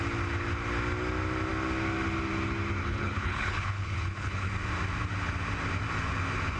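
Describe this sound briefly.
Honda RC51's 90-degree V-twin engine at track speed, its pitch repeatedly rising under acceleration and falling on shifts and braking into corners. Heavy wind rumble on the bike-mounted camera's microphone runs underneath.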